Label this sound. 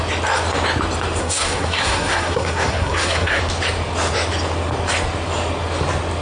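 dogs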